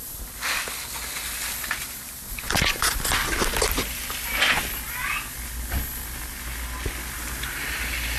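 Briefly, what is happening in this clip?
A vehicle going past.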